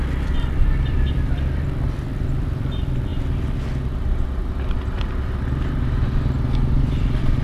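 Steady low background hum, like a motor running, with a few faint clicks and rustles as a small plastic bottle is handled and uncapped over a plastic bag.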